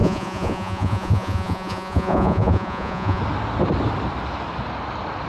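A CAF Class 3000 diesel multiple unit pulling away in the distance, heard as a steady engine drone. Wind buffets the phone's microphone in gusts at the start and again about two and a half seconds in; these gusts are the loudest sounds.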